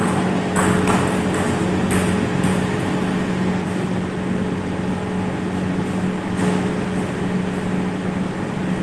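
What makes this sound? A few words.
table tennis ball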